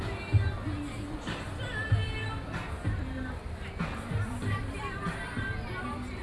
新崛江商圈, Kaoshiung City - Walking in the district
Walking in the district, Many young people shopping district
Xinxing District, Kaohsiung City, Taiwan, 15 May 2014, ~20:00